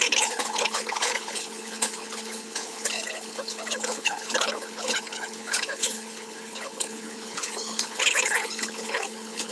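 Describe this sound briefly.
Restaurant table sounds of a meal: scattered small clicks and taps of chopsticks against a lacquered bowl and dishes, with faint voices of other diners, over a steady low hum.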